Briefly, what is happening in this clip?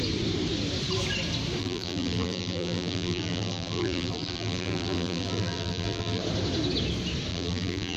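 A flock of feral pigeons cooing, their low rolling coos repeating and overlapping without a break. Small birds chirp faintly and briefly above them.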